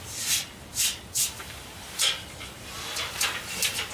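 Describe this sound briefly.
A series of short scraping and rustling noises, about eight of them.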